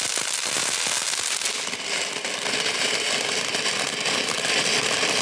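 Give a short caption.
Fox Fireworks 'Ftn Dew' ground fountain burning: a steady, loud hissing spray of sparks full of fine crackling.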